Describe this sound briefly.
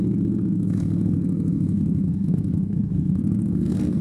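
Honda NC750X's parallel-twin engine running at low road speed, heard on board, a steady note that rises and dips a little in pitch, with other motorcycles riding close by in the group.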